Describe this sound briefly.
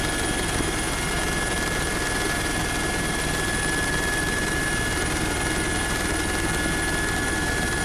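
Helicopter engine and rotors running steadily in flight, heard from inside the cabin: a constant loud din with a steady high whine.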